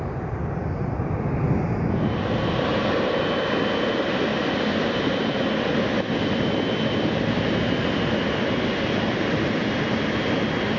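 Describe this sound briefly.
Jet airliner engines running at taxi power, a steady rumble and hiss.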